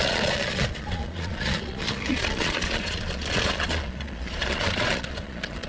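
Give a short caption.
Paper takeaway bag rustling and crinkling as it is handled, over the low hum of a car engine idling.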